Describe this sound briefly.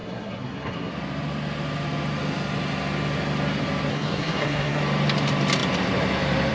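Hand tools on the steel bearing housing of a combine's grain tank auger.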